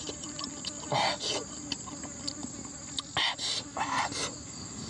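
A person eating with his fingers, making loud mouth noises: smacking and breathy huffs in three short bursts. Under them runs a steady, high insect drone.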